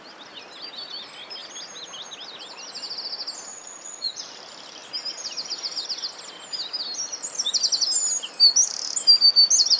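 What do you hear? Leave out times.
Songbirds singing.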